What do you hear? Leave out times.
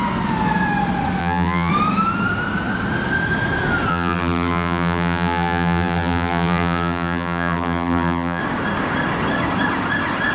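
Emergency vehicle sirens over city traffic. It opens with a slow rising-and-falling wail from a private ambulance.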